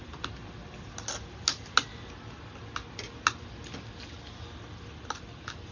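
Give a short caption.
Spoon clicking and scraping against a bowl and cutlery on plates during a meal: irregular light clicks, sometimes two or three close together, over a faint steady background.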